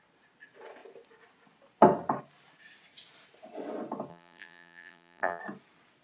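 Small wooden figurines, a box and a miniature wooden chair being picked up and set down on a shelf: a few light knocks and taps, the loudest about two seconds in.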